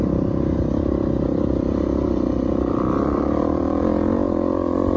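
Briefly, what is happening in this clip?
Dirt bike engine under way on a dirt trail, pulling steadily with the throttle rolled off and back on several times.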